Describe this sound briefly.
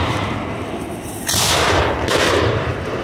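Hand-lit fireworks shells firing from mortar tubes one after another.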